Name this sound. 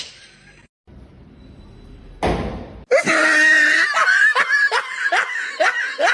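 laughter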